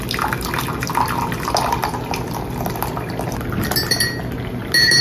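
Hot water poured from a kettle onto loose tea in a paper filter set in a glass pour-over cone, trickling down into a ceramic teacup for about four seconds. Then a light clink, and a louder ringing clink about four and a half seconds in.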